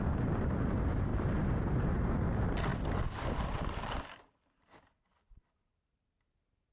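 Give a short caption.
Wind rushing over the microphone of a Bixler 3 foam RC plane's onboard camera in flight.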